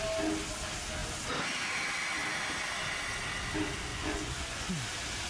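USATC S160 steam locomotive standing in steam, hissing loudly and steadily; the hiss grows louder and brighter about one and a half seconds in. Short pitched notes come and go twice over the hiss.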